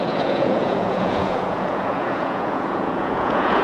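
Steady rushing outdoor location noise under roadside footage of a crashed car, with no clear pitch or rhythm, cutting off abruptly at the end.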